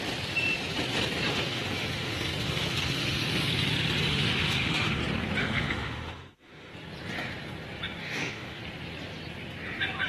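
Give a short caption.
Outdoor street ambience: a steady background rumble and hiss with small birds chirping.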